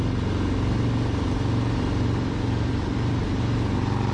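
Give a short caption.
Harley-Davidson bagger's V-twin engine and exhaust running at road speed, a steady deep engine note under road and wind noise.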